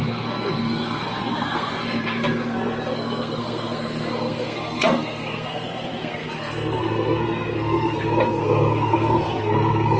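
JCB 3DX backhoe loader's diesel engine running as the backhoe digs, with one sharp knock a little past halfway. About six and a half seconds in, the engine note grows louder and uneven.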